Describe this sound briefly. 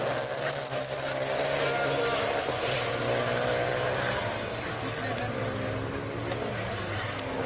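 Renault Clio rallycross cars racing round the circuit, several engines heard at once, their pitch rising and falling with gear changes and passes.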